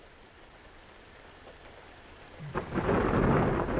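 Thunder: a faint steady hiss gives way, about two and a half seconds in, to a sudden loud crack that runs on as a crackling rumble.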